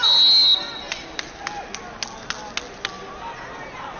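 A referee's whistle gives one short, shrill blast as a takedown is awarded in overtime of a folkstyle wrestling match. It is followed by a run of about eight sharp claps, roughly three a second, over crowd chatter.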